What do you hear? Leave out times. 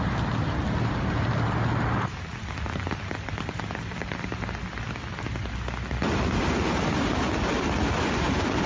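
Heavy rain and rushing stormwater, a steady noise that steps louder and quieter from shot to shot.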